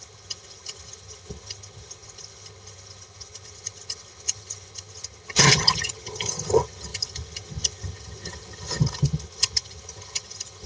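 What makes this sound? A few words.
speargun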